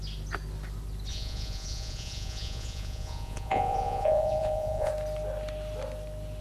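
Two-note ding-dong doorbell chime: a higher note and then a lower one, each ringing and slowly fading, about halfway through. A short click comes shortly before, and a steady low hum runs underneath.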